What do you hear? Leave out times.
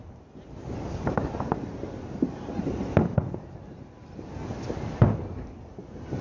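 Aerial fireworks bursting.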